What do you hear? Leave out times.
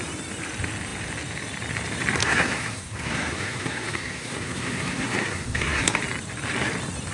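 Mountain bike rolling fast down a dirt trail: an uneven rush of tyre noise over the surface with scattered clicks and rattles from the bike, dipping briefly a couple of times.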